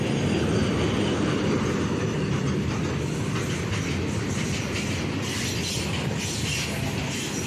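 Freight train wagons rolling past close by at speed: a steady, loud rumble of steel wheels on the rails, with sharp wheel clacks coming thicker in the second half.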